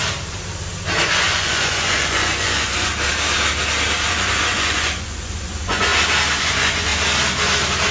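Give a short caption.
Hitachi EX3600 mining excavator running, a steady low engine hum under a loud hissing rush of air that cuts out briefly several times.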